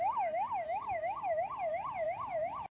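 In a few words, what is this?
ambulance siren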